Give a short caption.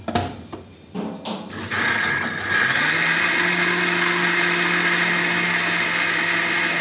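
Electric mixer grinder grinding cooked tomato gravy into a fine paste. It opens with a few knocks as the steel jar is seated.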